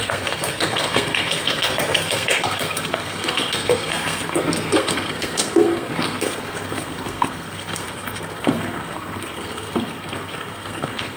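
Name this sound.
pouring milk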